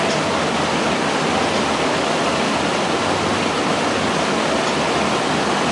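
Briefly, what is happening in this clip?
Steady rush of a small waterfall splashing into a koi pond.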